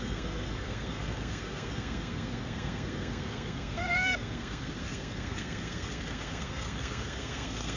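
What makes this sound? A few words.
monkey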